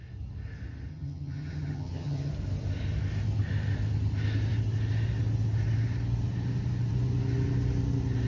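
Pickup truck engine working under load, pulling a mud-stuck truck out on a recovery strap; its low, steady drone grows louder from about two seconds in and then holds.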